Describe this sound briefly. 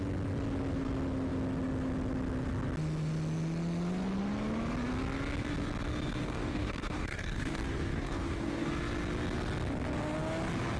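BMW S1000RR inline-four sport-bike engine heard from the rider's seat over steady wind rush.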